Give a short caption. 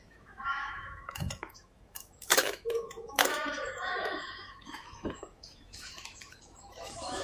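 Thin coloured plastic sheets being lifted and laid down on a table, giving faint crinkling with a few light clicks and knocks scattered through.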